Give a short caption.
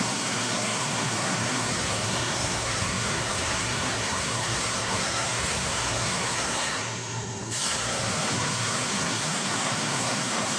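A 2-6-0 steam locomotive blowing off a jet of steam, heard as a loud, continuous hiss. The hiss briefly eases a few times.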